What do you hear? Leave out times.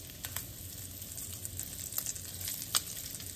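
Bacon sizzling in its own fat in a stainless steel skillet, with metal tongs clicking and scraping on the pan as the strips are turned.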